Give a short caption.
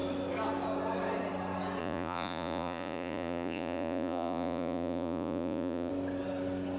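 Badminton hall sound: rackets striking shuttlecocks and shoes squeaking on the court mats in scattered sharp hits and short squeaks, over a steady hum and players' voices in the echoing hall.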